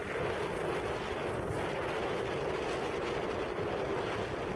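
Strong wind buffeting the microphone: a steady, loud rushing with no break.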